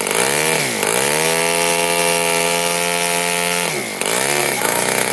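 Forster .88 Super C single-cylinder two-stroke spark-ignition model aircraft engine running on a test stand, turning a 16x7 propeller with a steady buzzing note. Twice, about half a second in and again about three and a half seconds in, the revs sag and then pick back up.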